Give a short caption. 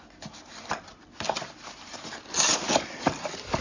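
A corrugated cardboard mailer box being handled and its flaps pried open by hand.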